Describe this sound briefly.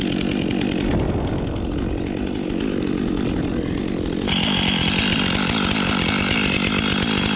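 Stihl chainsaw cutting through a pine trunk at full throttle.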